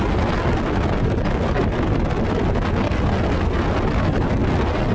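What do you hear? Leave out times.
Yamaha VMAX SHO 250 V6 four-stroke outboard running flat out on a bass boat at top speed, about 76 mph, largely covered by steady wind rush over the microphone and hull noise on the water.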